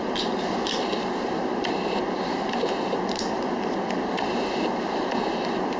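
Small hard plastic clicks and taps, about eight at irregular spacing, as plastic figurines and their round plastic bases are picked up and handled, over a steady hiss.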